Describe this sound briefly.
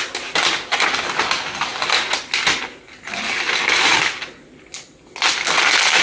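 Baking (parchment) paper being folded by hand around a fish and crimped shut into a papillote parcel, crinkling and rustling.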